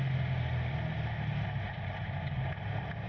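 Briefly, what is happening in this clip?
Street stock race car's engine heard from inside the cockpit at racing speed.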